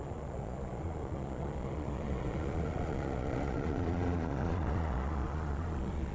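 A car driving past: a steady rush of tyre and engine noise that swells to its loudest about four seconds in, then fades.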